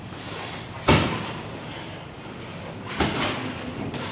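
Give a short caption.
Sharp thuds of sparring strikes landing.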